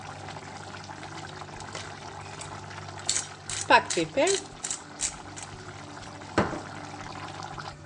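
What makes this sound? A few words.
simmering stew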